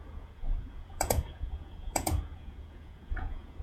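Two sharp computer mouse clicks about a second apart, with a few fainter clicks, against near silence.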